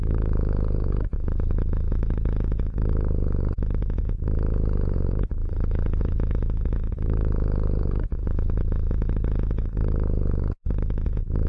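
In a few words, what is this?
cat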